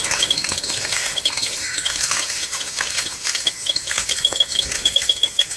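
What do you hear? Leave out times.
Goats browsing, with many small sharp clicks and crunches of leaves being torn and chewed. Under them runs a rapid, steady high-pitched chirping.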